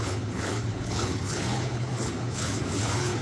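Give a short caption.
Monster truck's supercharged V8 engine running loud, revving up and down repeatedly.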